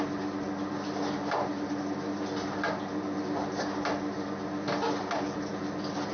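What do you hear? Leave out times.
Shredded cabbage and carrot being tossed and mixed by hand in a salad bowl: soft rustles with scattered sharper clicks and knocks.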